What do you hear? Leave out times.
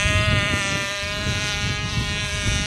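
Cox .049 glow engine of a small RC biplane in flight, a high buzzing whine whose pitch rises and falls as the plane flies past and turns. Wind buffets the microphone underneath.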